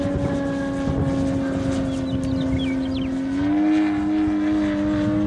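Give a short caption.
Large-scale RC aerobatic plane's DLE 222 gasoline two-stroke engine on canister mufflers, running steadily overhead.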